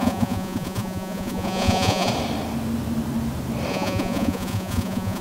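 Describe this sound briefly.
A woman breathing slowly and deeply in yoga breaths.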